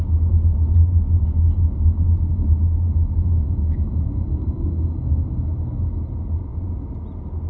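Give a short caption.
Car cabin noise while driving.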